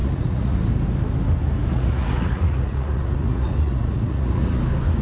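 ATV engine running steadily while riding, a loud low rumble, with a short swell of higher-pitched noise about two seconds in.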